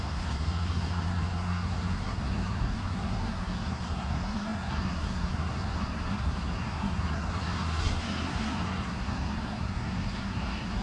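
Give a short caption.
Fire engine's diesel engine idling steadily, a low even hum.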